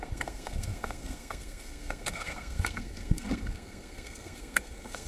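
A metal spatula scraping and tapping in a frying pan over a wood fire, with scattered sharp clicks over a low rumble.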